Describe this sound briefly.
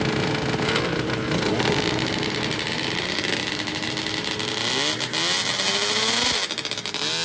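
Snowmobile engines running steadily.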